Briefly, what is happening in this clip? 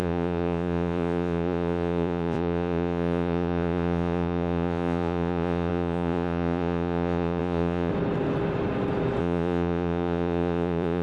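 Jet airliner cabin noise heard at a window seat over the wing: a steady rush of air and engine noise with a steady droning hum, as the plane flies its approach to land.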